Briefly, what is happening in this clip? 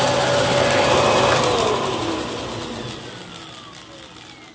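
Upright vacuum cleaner running steadily.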